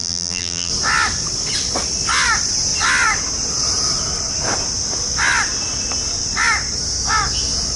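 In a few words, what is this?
bird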